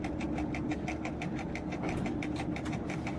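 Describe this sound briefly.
Diesel railcar's engine running steadily, heard from the driver's cab.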